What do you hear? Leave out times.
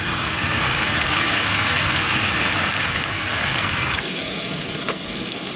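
Diced vegetables and minced pork sizzling in a nonstick wok while being stirred, with a few sharp knocks of the spatula against the pan.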